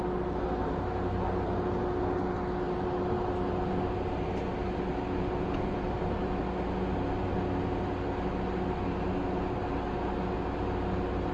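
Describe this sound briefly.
Steady running noise inside the driver's cab of a light rail train on the move: an even hum with a constant pitched drone from the cab's onboard equipment, unchanging in level.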